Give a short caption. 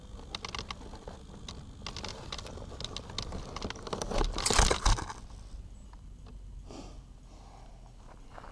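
Close handling noise of hands working on a foam RC model plane and its cables on dry grass: rustling, small clicks and scrapes.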